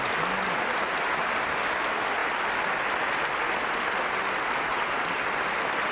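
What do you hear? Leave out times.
A large concert audience applauding, a steady, unbroken clapping from the whole hall.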